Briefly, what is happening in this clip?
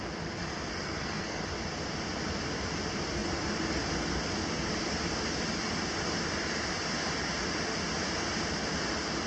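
Storm-force typhoon wind and heavy driving rain blowing steadily past high-rise tower blocks, the wind funnelled between the buildings.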